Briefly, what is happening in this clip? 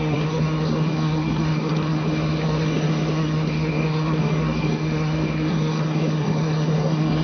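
Circular sawmill's engine running at a steady, loud drone, driving the large circular saw blade.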